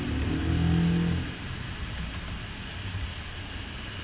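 Computer keyboard keystrokes, a few scattered clicks as a date is typed in, with a low hum underneath in the first second and a half.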